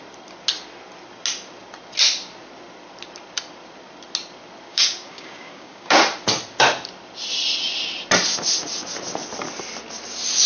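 Sharp single clicks, a few a second apart, of folding pocket knife blades being snapped open and shut, then three louder knocks about six seconds in. Near the end a steady hiss begins: air rushing out of the inflatable vinyl orca through its opened valve as it deflates.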